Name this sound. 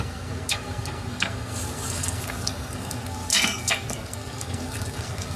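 deep frying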